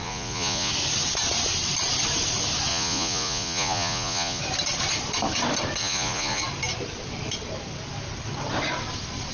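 Scallops sizzling on a hot flat-top griddle: a steady frying hiss, with a quick run of sharp crackles and clicks about four and a half to six and a half seconds in.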